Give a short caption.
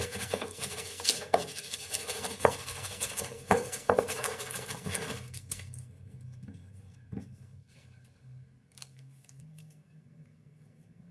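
Dense scraping and scratching of kitchen food preparation.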